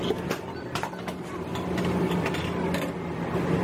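Steady mechanical hum of shop equipment, with scattered sharp clicks and knocks in the first couple of seconds.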